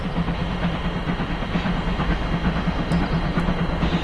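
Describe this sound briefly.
Steam locomotive hauling passenger coaches at low speed, running steadily with steam hissing at the cylinders and a few clicks of wheels over rail joints.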